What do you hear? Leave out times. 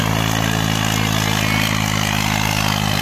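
New Holland 3630 tractor's three-cylinder diesel engine running steadily at high, even revs while it drags a heavy harrow under load.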